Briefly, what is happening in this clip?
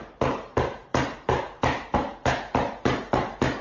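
A steady run of sharp thumps, each ringing briefly.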